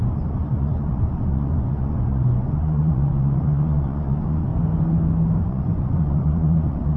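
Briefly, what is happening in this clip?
Engine of a nearby motor vehicle running steadily over a low rumble.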